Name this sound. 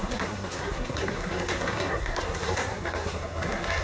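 footsteps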